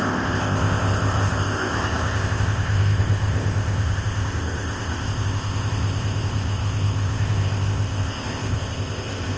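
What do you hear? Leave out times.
Hydraulic excavator's diesel engine running close by, a steady low hum that swells in loudness a couple of times as the machine works.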